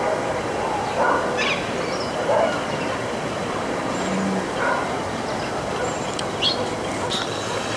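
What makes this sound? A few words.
dog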